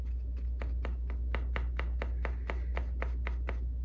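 Small paintbrush dabbing and working paint on a paper plate to mix it: a string of soft, even taps about four to five a second, over a steady low hum.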